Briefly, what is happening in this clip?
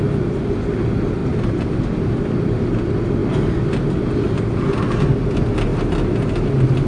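Steady low rumble of cabin noise inside an Airbus A330-200 taxiing in after landing, with a few faint clicks.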